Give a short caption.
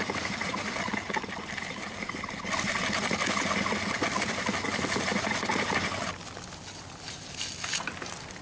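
Friction fire-making with a wooden fire drill.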